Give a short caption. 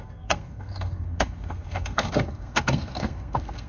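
Scattered metallic clinks and jangling of hand tools and wheel bolts being handled.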